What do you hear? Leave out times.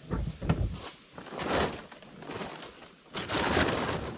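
Jeep rear liftgate unlatched with a sharp click and raised.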